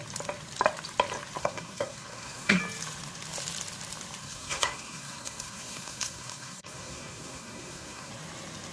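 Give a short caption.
Sliced onions frying in hot oil in a non-stick pan: a steady sizzle.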